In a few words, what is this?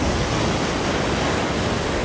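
surf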